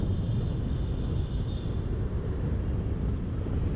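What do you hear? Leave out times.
Wind buffeting the microphone over the steady low rumble of a car driving.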